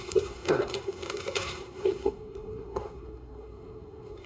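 Fresh cilantro leaves and stems rustling as they are pushed by hand into a plastic blender cup, with one sharp tap under a second in. The rustling stops after about two seconds.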